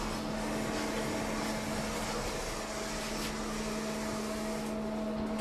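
KONE MonoSpace machine-room-less traction elevator car running, heard from inside the car: a steady hum with a constant higher whine over an even hiss of machinery and air.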